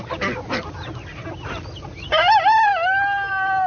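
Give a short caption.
Mixed poultry flock, mostly chickens clucking with scattered short calls.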